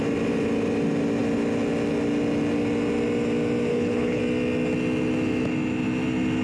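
Aprilia Tuono V4 Factory's V4 engine running at a steady cruising speed from the rider's seat, its note held nearly constant under a rush of wind noise.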